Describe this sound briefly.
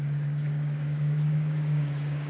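Steady low hum of an engine.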